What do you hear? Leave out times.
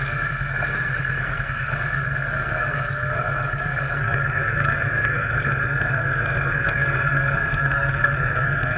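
Nuffield tractor engine running steadily as the tractor is driven across a field, a continuous drone that carries on through changes of camera.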